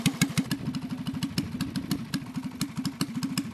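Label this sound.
go-kart engine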